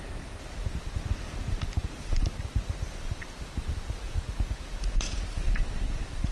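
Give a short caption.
Shotgun shots.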